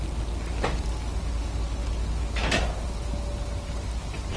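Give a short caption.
Water at a rolling boil in a folded paper takeout box over a small Fancy Feast alcohol stove: a steady, faint sizzling, bubbling hiss.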